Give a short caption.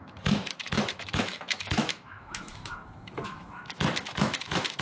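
CO2 airsoft pistol firing a string of single shots, each a sharp pop.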